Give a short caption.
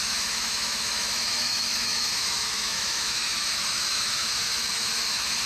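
E88 toy quadcopter's four small electric motors and propellers whirring steadily as it hovers, a high buzzing hiss over a low hum.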